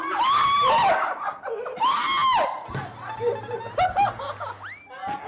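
Several people shrieking and laughing in fright: high-pitched screams with arching pitch, loudest near the start and again about one and a half seconds in, trailing into shorter laughs and cries.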